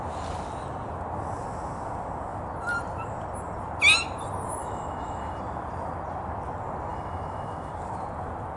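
German Shepherd puppy giving a single short, high-pitched yelp with a rising pitch about four seconds in, with a fainter squeak shortly before, over steady outdoor background noise.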